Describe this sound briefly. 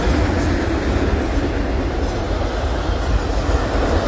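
Norfolk Southern freight train of autorack cars passing close by: the diesel locomotive and the wheels on the rails make a loud, steady low rumble with wheel clatter.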